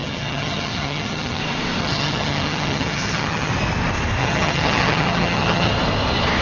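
Jet aircraft taxiing on ice: a steady engine rumble with the heavy rolling of its landing-gear wheels through snow, growing a little louder about three and a half seconds in. A faint whine rises briefly near the start.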